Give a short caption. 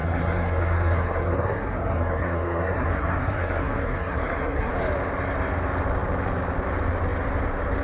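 Military helicopter flying low nearby: a steady, loud drone of rotors and turbine engines.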